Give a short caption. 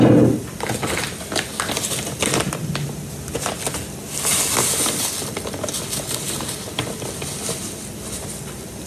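Plastic food packaging crinkling and rustling in bursts.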